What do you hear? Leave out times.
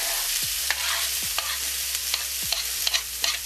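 Diced vegetables and ham sizzling in butter in a frying pan.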